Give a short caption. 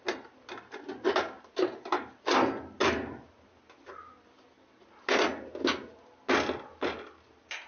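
Control console of a Whirlpool top-load washer being lowered and fitted shut onto the cabinet: a string of irregular knocks and clicks.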